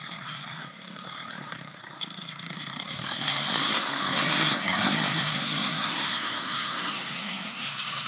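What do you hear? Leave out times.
Honda ATC200X three-wheeler's single-cylinder four-stroke engine revving up and down over and over as the machine is ridden in circles on snow.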